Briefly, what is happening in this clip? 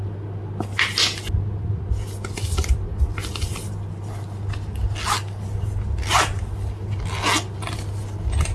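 Packaging being handled: a cardboard retail box opened, a paper manual leafed through, and small items set down on a cutting mat, heard as scattered taps, clicks and paper rustles.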